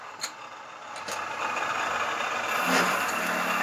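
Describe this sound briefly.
Vertical milling machine running as aluminium pneumatic cylinder tubes are faced square at their ends, one after another.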